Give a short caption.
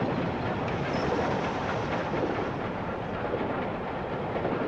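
Steam locomotive running at speed, heard from inside the cab: a steady, noisy din with the clatter of wheels on the rails.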